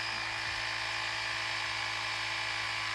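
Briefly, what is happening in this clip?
A Carsun cordless tyre inflator runs steadily, pumping up a bicycle tyre, with a constant motor-driven drone that holds the same level throughout.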